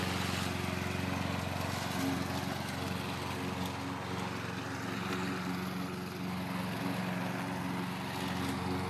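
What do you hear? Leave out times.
2015 Lawn-Boy walk-behind mower's single-cylinder engine running steadily while cutting grass.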